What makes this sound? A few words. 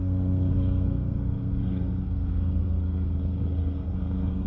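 road traffic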